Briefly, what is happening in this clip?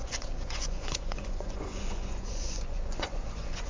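Scattered clicks and rustles of a racing helmet being pulled off and handled inside a small car cockpit, over a steady low hum.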